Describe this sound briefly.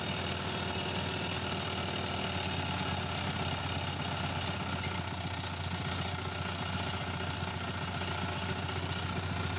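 A small air-cooled engine runs steadily, driving a hydraulic crimping pump.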